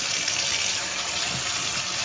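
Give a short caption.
Kitchen faucet running steadily into a sink while tomatoes are rinsed by hand under the stream.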